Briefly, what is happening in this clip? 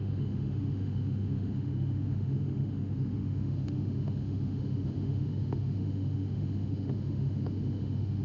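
ATR 72 twin-turboprop's engines and propellers heard from inside the cabin during the climb-out after takeoff: a loud, steady, low drone.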